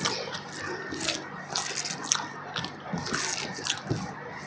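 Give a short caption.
Close-up chewing and mouth sounds.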